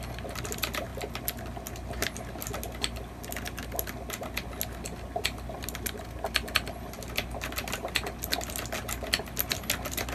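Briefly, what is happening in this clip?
Typing on a handmade keyboard: a fast, uneven stream of key-switch clicks and clacks as the keys are pressed.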